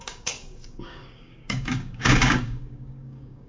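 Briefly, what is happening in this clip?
Snow crab leg shell cracking and snapping as it is cut with kitchen shears and broken open by hand.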